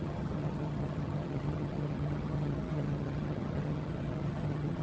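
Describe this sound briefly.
City bus heard from inside while cruising on a highway: a steady drone of engine and tyre noise.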